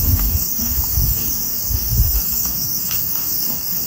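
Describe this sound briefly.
Cat eating dry kibble from a ceramic bowl: scattered small crunches and clicks.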